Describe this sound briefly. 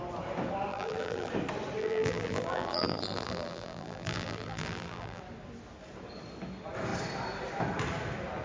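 A basketball being dribbled and bounced on a hardwood gym floor.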